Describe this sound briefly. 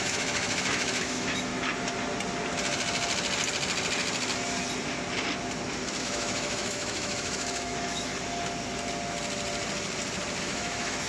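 SP-ZD4500x2500 automatic jumbo folder gluer running corrugated board through: a steady mechanical clatter of the feed and folding sections.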